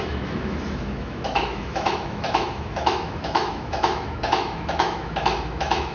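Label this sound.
paint stroke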